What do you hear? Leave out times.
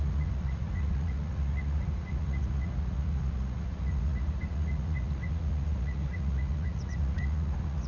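Outdoor ambience: a steady low rumble.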